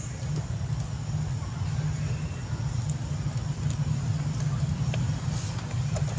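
Outdoor ambience: a steady low rumble with faint scattered clicks and no clear call.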